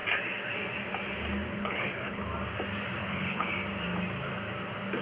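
Slotted metal spatula stirring and tossing grated carrot in a metal frying pan, with a light sizzle of the carrot in hot oil and several clinks of the spatula against the pan.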